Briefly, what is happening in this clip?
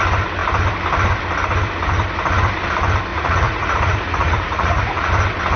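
Tractor engine running steadily.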